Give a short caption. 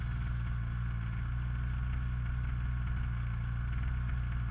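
Radio-controlled car's engine heard from on board, revving up and down as the car drives over rough grass, with knocks from the bumps.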